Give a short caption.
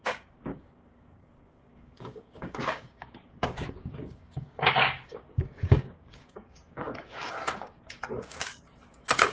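Trading cards and their pack wrappers being handled: scattered clicks and taps.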